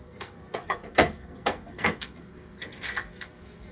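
A run of irregular clicks and knocks, a dozen or so over a few seconds, with the loudest knock a little under a second in.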